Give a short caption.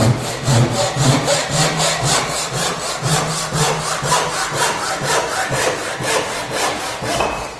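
Tenon saw cutting across a small block of wood in quick, even back-and-forth strokes.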